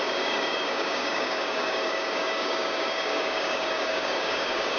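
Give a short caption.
Tolmac MT-12 front-mounted potato lifter running: the sieving web chains and rollers carry soil and potatoes in a steady mechanical clatter and rasp, over a constant whine of several pitches from the drive.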